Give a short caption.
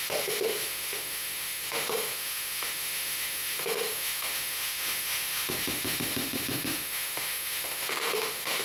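Spoon scraping and knocking inside a plastic blender jar as thick, stiff blended soap paste is scooped out and dropped into plastic tubs.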